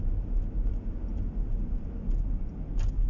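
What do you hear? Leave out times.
A moving car heard from inside the cabin: a steady low rumble of engine and tyres on the road, with frequent small clicks and rattles at irregular moments.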